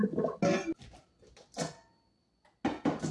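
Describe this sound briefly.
Boiled greens and their cooking water poured from a steel pot into a perforated metal strainer in a steel sink.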